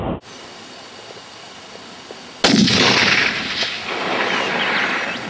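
A single high-powered hunting rifle shot about two and a half seconds in, followed by a long echo that fades over about a second.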